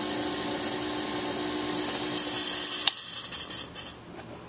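Fog-machine smoke pump running with a steady hum. About two seconds in, a loud hiss of escaping smoke builds. The hum cuts off about a second later, and the hiss sputters on in spurts for about another second before dying away: a hose in the smoke-test line has failed.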